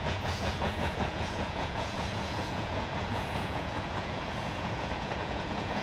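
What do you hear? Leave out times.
Norfolk Southern freight cars rolling steadily past, their wheels clicking now and then over rail joints.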